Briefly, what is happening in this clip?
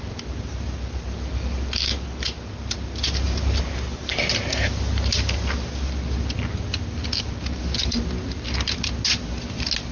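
Irregular light plastic clicks and rattles from a Lego Technic toy gun being handled and turned in the hand.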